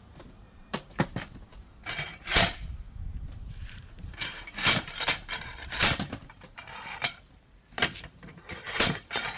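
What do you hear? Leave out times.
Steel tyre bar of a manual tyre changer clanking and clinking against an alloy wheel rim and the changer's centre post as it is levered around to pry the tyre bead over the rim. The metal strikes come irregularly, several close together at a time.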